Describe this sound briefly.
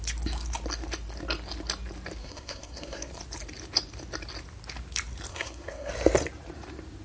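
Close-miked chewing and biting of beef-tendon meatball soup: wet mouth clicks and crunchy crackles.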